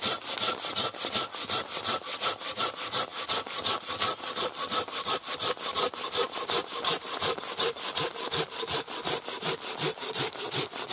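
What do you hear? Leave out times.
Silky Zubat curved pruning saw cutting through a log with fast, even, rhythmic strokes.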